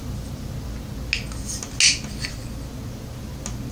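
Plastic mini tripod clicking as it is handled. There are a few sharp clicks, and the loudest comes about two seconds in.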